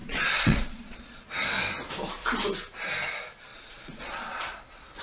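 A man breathing heavily in loud gasps, a breath about every second and a half, with a single thump about a second in.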